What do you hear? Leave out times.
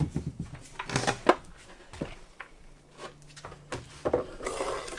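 Pencil scratching along a straightedge on wood, marking cut lines, in uneven strokes with scattered light knocks of handling.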